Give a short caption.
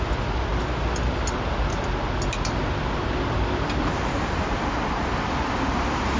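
Street traffic noise: a steady rumble and hiss of passing vehicles.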